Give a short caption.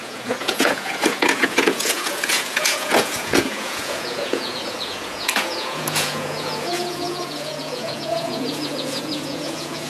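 Clicks and knocks of a power adapter plug and speaker cables being handled and plugged in.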